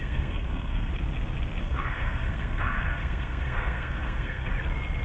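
Outdoor birdsong: three harsh calls about a second apart from a large bird, with a few thin whistled notes from a songbird, over a steady low rumble.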